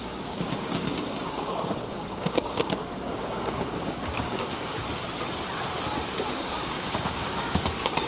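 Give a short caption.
A 7¼-inch gauge miniature train rolling along its track: a steady rumble and rattle.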